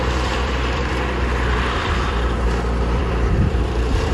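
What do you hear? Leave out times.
Engine-driven harvesting machinery running steadily, a constant mechanical roar over a low engine hum.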